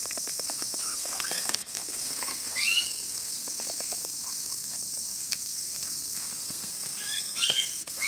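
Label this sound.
animal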